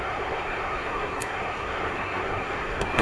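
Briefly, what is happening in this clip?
Small stork-shaped embroidery scissors snipping through the folded loops of cotton embroidery floss.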